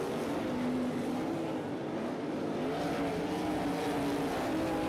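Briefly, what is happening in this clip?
A pack of 305 Racesaver sprint cars racing, their small-block V8 engines loud and continuous, rising and falling in pitch again and again as they lap.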